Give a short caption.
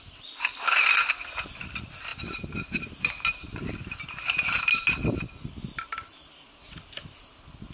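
Segmented metal tent poles clinking and ringing as the bundled sections are handled and pulled apart, with sharp clicks as the sections are fitted together.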